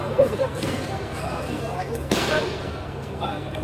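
Table tennis balls clicking on tables and bats over the voices of a busy sports hall, with one sharp crack about two seconds in.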